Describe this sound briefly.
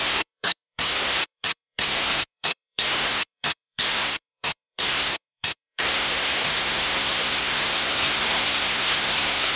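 Loud, steady static hiss, brightest in the treble, broken by abrupt dead-silent dropouts.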